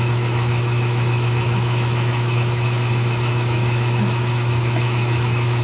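A steady low hum with an even hiss behind it and no distinct events, like a fan or electrical background noise.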